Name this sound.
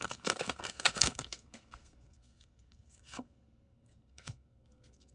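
foil wrapper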